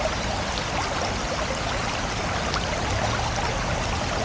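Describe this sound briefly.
Running water flowing steadily, an even rushing hiss, with a couple of brief faint clicks.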